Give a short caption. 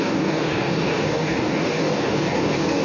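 Airbus A321 airliner taxiing close by, its jet engines giving a loud steady rush.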